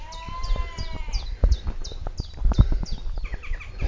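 A songbird singing a run of short, high, repeated notes, about three a second, that turn into a quicker, lower trill near the end. A longer call rising and falling in pitch sounds for about a second near the start, over irregular low thuds of walking.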